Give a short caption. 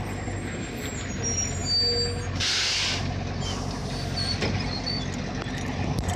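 School bus engine rumbling as the bus pulls up, growing louder.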